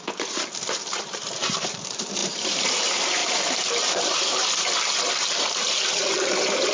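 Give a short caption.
Plastic crinkling and light clicks as a gloved hand handles a plastic meat tray.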